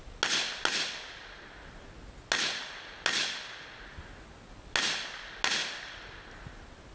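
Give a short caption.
Rifle shots fired in four pairs.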